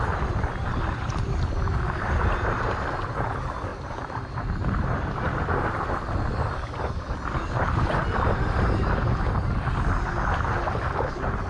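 Wind buffeting the microphone, with water rushing and lapping against the nose of a paddle board as it glides along, swelling and easing every few seconds.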